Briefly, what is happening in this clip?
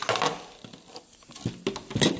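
Handling noise from small plastic toy figures and a plastic playset being moved about by hand: a few short bursts of clicking, tapping and rustling with quiet gaps between.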